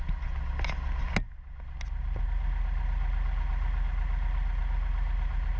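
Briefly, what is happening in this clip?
Light aircraft's piston engine and propeller running steadily at taxi power, heard close up at the cowling.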